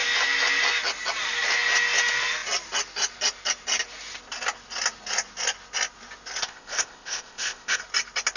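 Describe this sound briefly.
Scissors cutting through upholstery headliner cloth: a steady rasping cut.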